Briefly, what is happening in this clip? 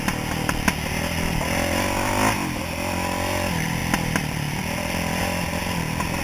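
Yamaha YZ426F dirt bike's four-stroke single-cylinder engine running while riding.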